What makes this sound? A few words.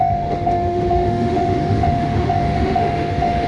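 crossing bell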